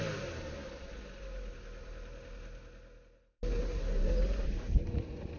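MG TF engine idling after a short rev that falls back to idle in the first second. The sound cuts off abruptly a little past halfway and then resumes as steady engine running, with a single sharp knock about a second later.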